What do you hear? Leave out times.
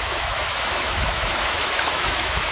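Shallow water rushing and rippling in a tidal channel running across a sandy beach into the sea, a steady hiss of moving water.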